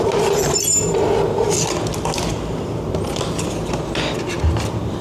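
Light clicks and taps of hard plastic as the Emo desktop robot is set down onto its charging mat and home-station dock, with a brief high clink about a second in.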